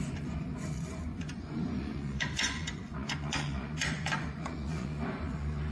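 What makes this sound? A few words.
screwdriver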